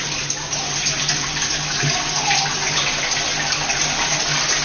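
Water running steadily from a hose pipe into an empty glass aquarium, filling the tank.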